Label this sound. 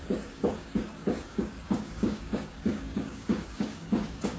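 footsteps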